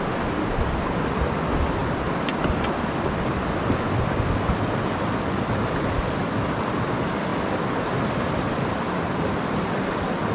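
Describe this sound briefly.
Mountain river rushing over rocks and small rapids: a steady, even rush of water.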